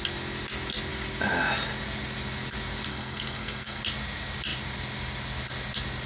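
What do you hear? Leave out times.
Rotary encoder knob on a Prusa i3's LCD controller clicking as it is turned and pressed to scroll and select menu items: about a dozen sharp ticks at irregular intervals, several in close pairs, over a steady low hum.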